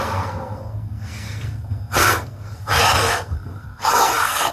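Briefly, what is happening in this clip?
A man breathing heavily, with a string of loud gasping breaths as he catches his wind after a set of chair dips.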